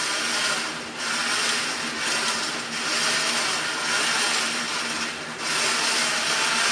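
Robot's electric winch motor and gearing whirring steadily as the climbing arm is lowered, with brief dips about half a second in, around two and a half seconds in and near five and a half seconds in.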